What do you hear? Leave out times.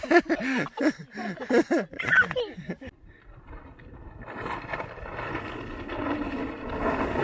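Hard plastic wheels of a child's ride-on toy car rolling over rough concrete.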